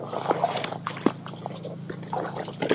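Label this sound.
water splashing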